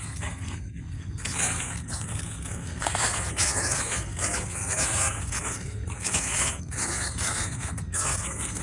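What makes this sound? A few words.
plastic bag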